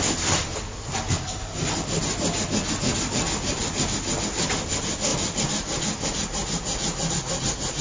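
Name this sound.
hand saw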